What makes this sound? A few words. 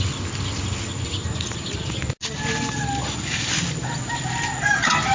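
rooster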